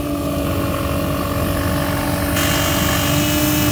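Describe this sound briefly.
12-volt macerator pump running steadily while pumping camper waste tank sewage through a hose.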